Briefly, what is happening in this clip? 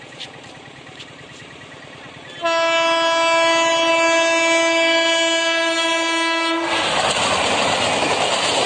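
Electric locomotive horn.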